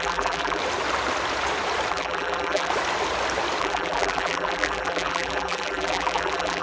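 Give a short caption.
Creek water running, a steady, even rush.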